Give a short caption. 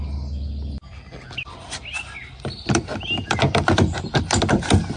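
Hands fitting plastic trim covers and screws back onto a pickup truck's door: scattered sharp clicks.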